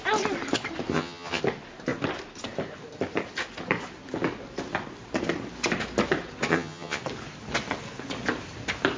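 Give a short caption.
Indistinct voices of children playing and people talking.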